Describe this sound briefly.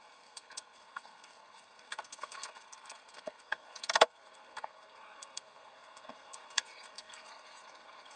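Scattered clicks, taps and knocks from handling a wooden cabinet and its fittings.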